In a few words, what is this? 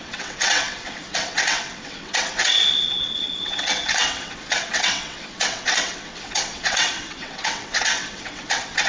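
toy clock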